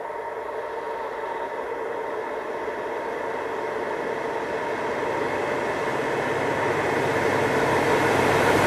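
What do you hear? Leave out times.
Diesel locomotive hauling a train of double-deck coaches.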